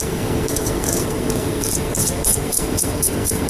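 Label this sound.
threaded ring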